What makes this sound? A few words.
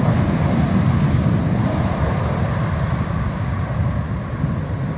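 jet engine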